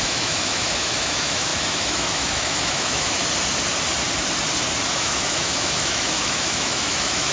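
Two small waterfalls pouring into a shallow pool: a steady rush of falling water.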